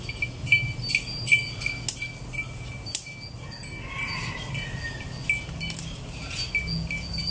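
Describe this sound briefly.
Light splashing of water as a baby monkey moves about in a shallow basin of soapy water. Behind it are a steady low rumble and many short, high-pitched chirps and ticks.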